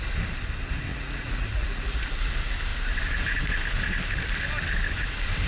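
Wind buffeting a low-mounted action-camera microphone and water rushing and spraying past an inflatable banana boat towed at speed, as a steady rumbling hiss.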